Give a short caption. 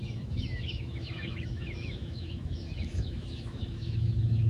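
Many small birds chirping in quick, overlapping calls.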